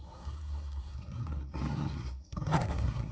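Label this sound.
lion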